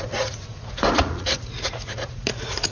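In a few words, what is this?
ball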